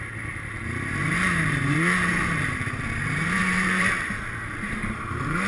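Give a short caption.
Arctic Cat Sno Pro snowmobile's two-stroke twin engine running low and steady.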